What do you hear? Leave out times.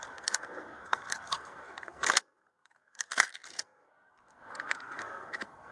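Rustling and scraping of clothing and dry stubble close to the microphone as the hunter shifts and handles his shotgun, with scattered clicks and knocks.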